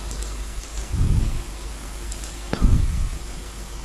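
A few light computer mouse clicks, with a couple of dull low knocks and a faint steady hum underneath.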